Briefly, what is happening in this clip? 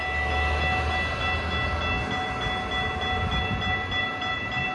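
Metra bilevel commuter train rolling past and away.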